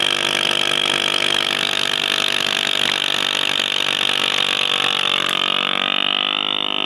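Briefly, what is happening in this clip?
Countertop vacuum sealer's pump motor running steadily as it draws the air out of a plastic vacuum bag.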